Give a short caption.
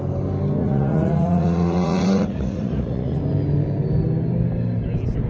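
Drift cars' engines revving in repeated rising and falling sweeps as the cars slide sideways in tandem, with tyres screeching under the engine noise.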